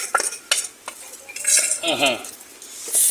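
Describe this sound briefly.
A wooden spoon scraping and clicking against a metal pot and a plastic dish as food is tipped out and a dry, crumbly farofa is stirred.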